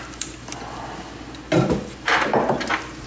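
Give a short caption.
Light clicks and scrapes of a resin printer's metal build platform being handled and set down on a stainless steel tray.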